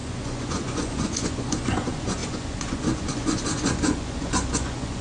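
Scalpel blade scraping old leatherette adhesive off a Kodak Retina IIIS's metal body, heard as a run of short, irregular scratches.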